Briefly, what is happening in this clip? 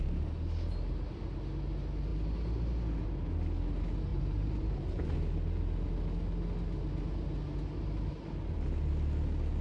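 Interior drone of a Scania N230UD double-decker bus's five-cylinder diesel engine and its road noise heard from the upper deck as the bus drives, a steady low rumble.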